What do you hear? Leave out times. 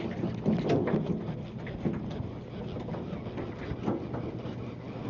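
Open-deck boat noise: wind on the microphone over a steady low engine hum, with indistinct voices of people nearby.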